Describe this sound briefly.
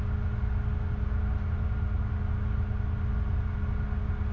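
Tugboat's diesel engines running steadily underway, heard inside the wheelhouse as a loud, even low drone with a steady hum and a fainter high whine. A few faint clicks come and go.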